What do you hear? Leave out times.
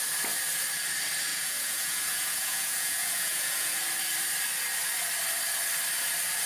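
Sawmill band saw running steadily, its blade sawing lengthwise through a log: a steady high hiss with a faint steady tone in it.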